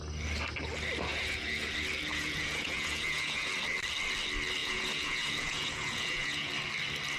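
Fishing reel being cranked steadily, a continuous mechanical whir, as a fish that has taken the bait is reeled in. Steady high insect chirping runs underneath.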